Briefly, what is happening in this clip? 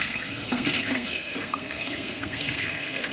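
Kitchen faucet running into a stainless steel sink while raw pork chops are rinsed under the stream by hand.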